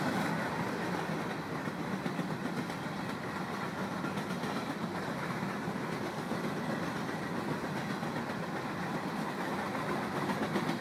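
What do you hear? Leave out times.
Covered hopper cars of a Union Pacific grain train rolling past at close range: a steady rolling noise of steel wheels on rail, with quick repeated clicks as the wheels pass.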